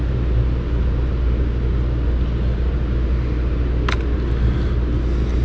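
Steady low background hum, with a single light click about four seconds in as something is picked up on the workbench.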